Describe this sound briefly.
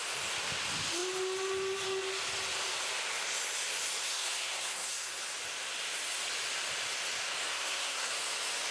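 Steam hissing loudly from the front end of the Princess Coronation class steam locomotive 46233 Duchess of Sutherland.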